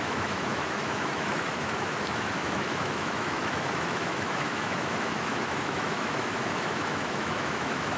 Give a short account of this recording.
small but powerful river. Tech Note : Sony PCM-D100 internal microphones, wide position.